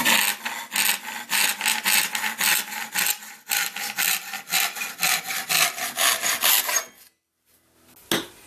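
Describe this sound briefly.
Japanese ryoba pull saw cutting a hardwood board clamped in a bench vise.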